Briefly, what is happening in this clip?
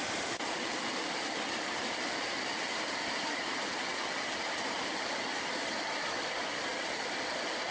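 Large horizontal band sawmill running steadily, its band blade cutting lengthwise through a huge log as the saw head travels along its rails.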